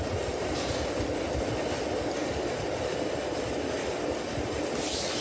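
SMC U42 ceiling fan running: a steady low drone with uneven low rumbling underneath. A brief hiss comes in near the end.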